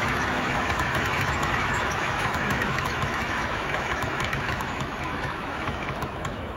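Rake of loaded model coal hopper wagons rolling along model railway track: a steady running rumble with light clicks from the wheels, fading gently in the second half as the train draws away.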